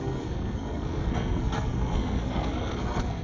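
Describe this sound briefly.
Motorcycle and moped engines running among a moving group of riders, under a steady rush of road and wind noise with a deep rumble.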